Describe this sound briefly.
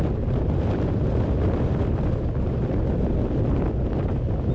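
Steady rush of wind buffeting the microphone, mixed with road noise from the moving vehicle carrying the camera.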